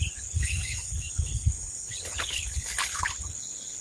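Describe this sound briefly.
Steady high-pitched insect drone with scattered short bird chirps.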